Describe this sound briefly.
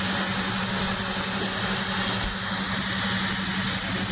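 Heavy diesel engine running steadily.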